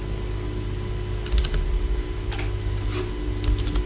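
Computer keyboard being typed on in a few short runs of key clicks, the first about one and a half seconds in, over a faint steady hum.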